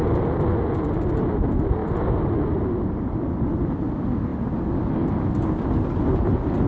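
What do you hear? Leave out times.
Toyota 4Runner driving slowly on a dirt forest road: steady engine and tyre noise with a low drone.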